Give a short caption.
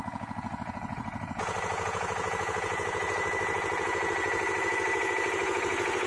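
KAMCO power tiller's single-cylinder diesel engine running steadily under load as it drags a leveller through a puddled paddy field.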